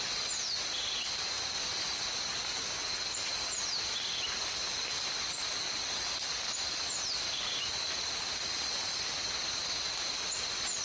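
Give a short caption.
Forest ambience.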